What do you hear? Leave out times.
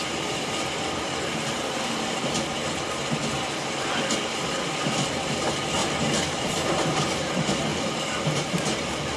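Railway passenger carriage rolling along the track: a steady rumble of the wheels on the rails, with scattered irregular clicks and knocks.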